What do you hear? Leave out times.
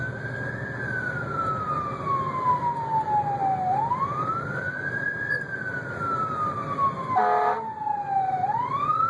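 Rescue truck's siren running code 3, heard from inside the cab over the truck's engine.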